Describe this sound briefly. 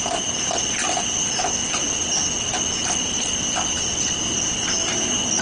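Steady, high-pitched trilling of night insects, with scattered short clicks and crunches as a raccoon chews and picks food scraps off a plate.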